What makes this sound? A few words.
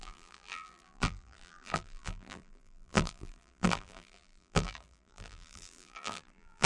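knocking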